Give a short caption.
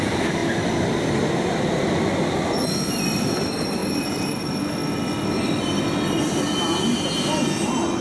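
London Underground trains running through the station: a loud, steady rumble of wheels on rail.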